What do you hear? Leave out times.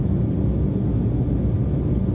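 Embraer 175's twin GE CF34-8E turbofan engines heard from inside the passenger cabin during the climb after takeoff: a steady low rumble of engine and airflow noise, with a faint steady whine above it.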